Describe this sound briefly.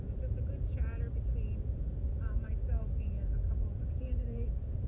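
Steady low road and engine rumble inside a moving car's cabin, with a woman talking over it throughout.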